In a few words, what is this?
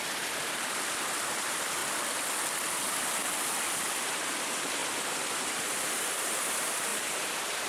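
stream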